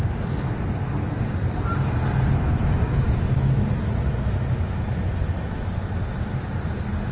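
Kanto Railway KiHa 310 series diesel railcar running, heard from inside the car: a steady low rumble of the diesel engine and running gear. It swells a little about two and a half seconds in and eases off after about five.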